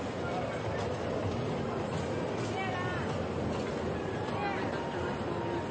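A running children's carousel with the steady low rumble of its turning and the crowd noise around it. Children's voices mix in, with a couple of short high calls about two and a half and four and a half seconds in.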